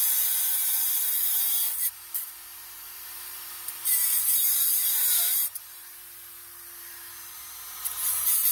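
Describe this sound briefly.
Dremel rotary tool grinding a small metal tab.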